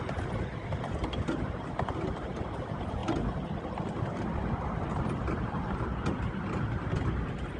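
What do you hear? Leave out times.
Riding in a miniature railway carriage behind a small steam locomotive: a steady running rumble of wheels on track, with irregular sharp clicks and knocks.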